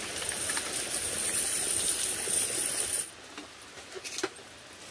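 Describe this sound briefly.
Steady high hiss of outdoor ambience with a few faint knocks.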